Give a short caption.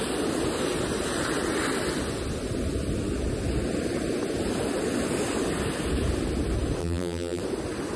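Small sea waves breaking and washing up on a sandy beach.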